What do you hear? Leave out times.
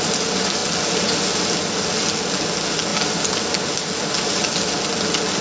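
Wildfire burning through standing conifers: a steady hiss with scattered sharp crackles and pops of burning wood.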